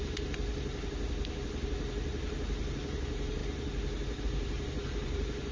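Steady hum of a car engine idling, heard inside the cabin, with two sharp clicks about half a second and a second in as a new trunk release switch is pressed into its plastic bezel and snaps locked.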